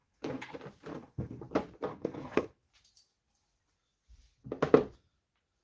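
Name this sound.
plastic parts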